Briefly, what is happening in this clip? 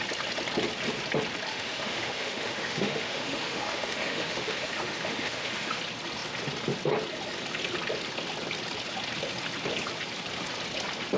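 Steady trickle of water from a backyard pond water feature. A few light knocks of wood being handled on a tabletop come through it.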